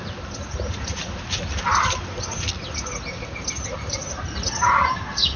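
A tabby cat meows twice, briefly, about two and five seconds in, over faint small-bird chirping and light rustling of dry leaves.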